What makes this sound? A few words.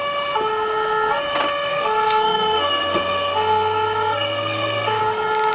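siren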